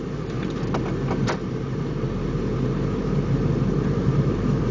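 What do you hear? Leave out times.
Truck engine and road noise heard from inside the cab while driving slowly, a low steady rumble that grows a little louder.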